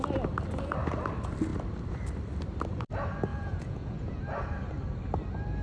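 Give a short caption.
Open-air ambience of a cricket ground with faint distant voices and scattered light clicks.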